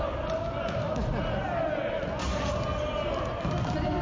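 Volleyballs being struck and hitting the hardwood court during warm-up, a string of sharp smacks at irregular intervals, over the steady chatter of many voices in the crowd.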